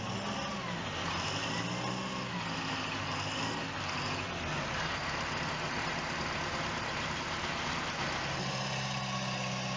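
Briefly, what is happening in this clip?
Bradley fighting vehicle's diesel engine running with a steady low note.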